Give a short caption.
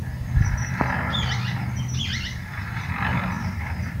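Rural outdoor ambience: a low rumble of wind on the microphone.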